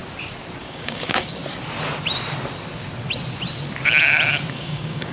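Sheep bleating from the flock, loudest about three and a half seconds in, among a few short high whistled notes that rise and then hold. A single sharp click about a second in is the loudest sound.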